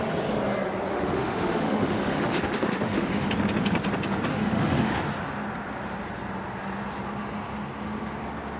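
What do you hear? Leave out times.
Road traffic.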